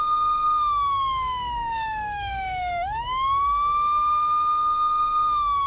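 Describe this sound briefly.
A siren wailing in a slow cycle: a quick rise in pitch, a held high note.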